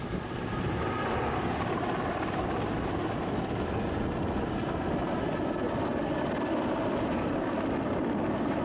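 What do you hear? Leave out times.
AS 532 Super Puma helicopter flying a display.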